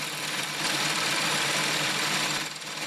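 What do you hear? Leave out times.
Small metal lathe running, its spinning drill bit cutting into a cast inlet manifold fed against it by hand, a steady motor hum under a harsh cutting noise.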